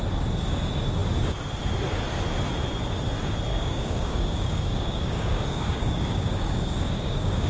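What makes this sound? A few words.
jet engine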